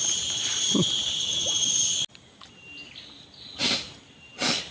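Steady high-pitched insect chorus that cuts off abruptly about two seconds in. It is followed by two short splashes at the swamp water's surface about a second apart, fish striking around the float.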